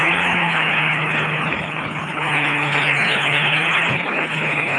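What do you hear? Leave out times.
Personal watercraft engine running at speed under a heavy rush of water spray and wind. The engine note holds steady.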